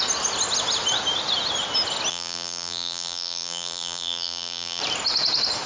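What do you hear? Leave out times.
Several birds singing and calling outdoors: fast high trills and short chirps follow one another without pause, over a steady background hiss.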